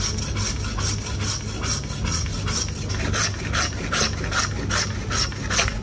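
Hand bone saw cutting through a beef leg joint: a steady run of rasping back-and-forth strokes, about three a second, growing sharper and louder about three seconds in.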